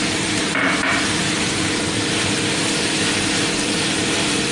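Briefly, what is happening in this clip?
Onion-tomato masala sizzling steadily in a frying pan as spring onions are stirred in with a spatula.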